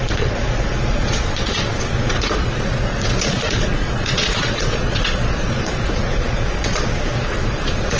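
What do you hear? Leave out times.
Computer keyboard typing: runs of quick keystrokes broken by pauses and single key taps, over a steady low hum.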